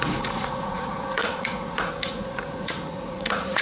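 Sauer 404 bolt-action rifle being worked by hand: a series of sharp clicks from the bolt handle and action, the loudest two close together near the end.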